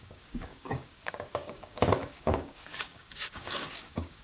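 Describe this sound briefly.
Scattered light clicks and knocks from hands working a cardboard smoke-extractor box and its power lead, with the extractor fan switched off. About ten irregular ticks.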